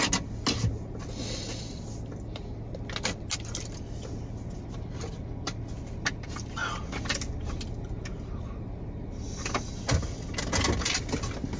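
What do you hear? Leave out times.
Steady low hum inside a car cabin with the engine idling.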